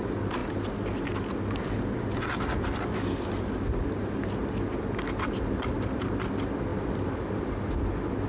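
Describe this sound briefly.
Small paper seasoning sachets crinkling as they are torn open and shaken to sprinkle chili flakes, heard as scattered rustles and clicks over a steady low hum.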